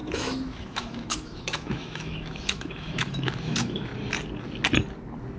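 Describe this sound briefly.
A person eating lomi egg noodles: chewing close to the microphone, while a spoon and fork click and scrape against the plate many times as he gathers more noodles.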